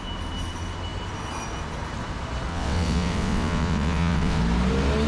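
Street traffic with a low, steady rumble. About three seconds in, a motor vehicle's engine grows louder and its pitch rises as it accelerates past.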